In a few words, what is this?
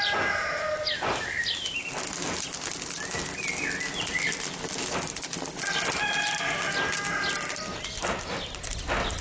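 rooster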